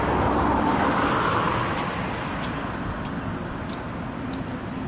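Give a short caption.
A road vehicle passing close by.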